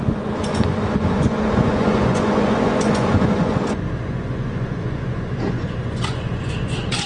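An engine running steadily with a constant hum. The sound turns quieter and hazier about four seconds in, and a few sharp clicks come near the end.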